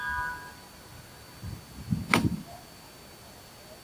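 A single crisp click of a wedge striking a golf ball on a pitch shot, about two and a half seconds in, with a faint brush of the club through the grass around it. The ball is a Nitro Elite Pulsar Tour, which the golfer finds firm-feeling, like a cheaper ionomer-covered ball.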